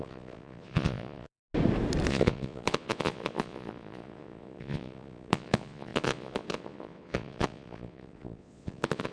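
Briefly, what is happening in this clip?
Fireworks display.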